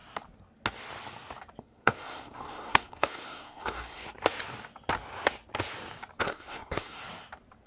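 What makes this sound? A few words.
pet hair roller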